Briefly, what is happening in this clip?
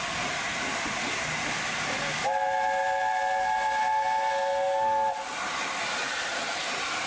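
LNER A4 steam locomotive Sir Nigel Gresley hissing steam steadily.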